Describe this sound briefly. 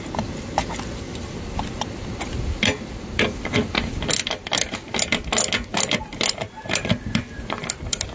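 Ratchet with a 15 mm socket clicking in quick irregular runs with short pauses as it turns the nut on a car's fuel-door lock latch, tightening the latch back into place.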